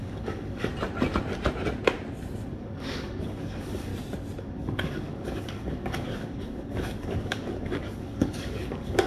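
Cardboard product box being handled and pried open: soft rubbing and scraping of cardboard with scattered light taps and clicks.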